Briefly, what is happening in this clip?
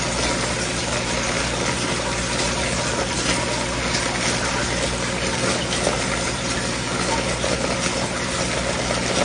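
Water running steadily into a sink, an even rushing noise over a low steady hum.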